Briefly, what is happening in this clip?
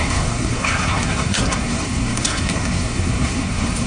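Steady low room hum with light handling noises.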